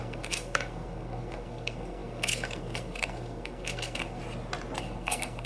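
A thin knife scraping and clicking against a used aluminium Nespresso capsule as it cuts away the foil lid and works out the spent coffee grounds. Short, irregular scratches and ticks come in a few bunches.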